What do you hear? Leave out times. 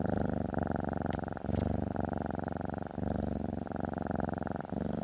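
Domestic cat purring steadily as it is scratched under the chin.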